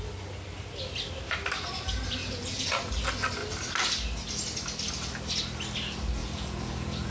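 A small screwdriver clicking and scraping against the circuit board and metal case of a car's engine control unit, with sharp clicks about one and a half seconds in and again near four seconds. High chirping sounds go on in the background over a low hum.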